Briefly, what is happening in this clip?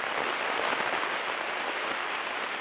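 Steady hiss and crackle of the aircraft's radio and intercom audio between transmissions.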